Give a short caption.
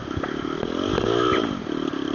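Dirt bike engine revving.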